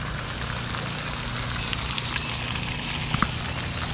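Steady hiss of falling spray from a pond's aerating fountain splashing onto the water, with a few faint ticks partway through.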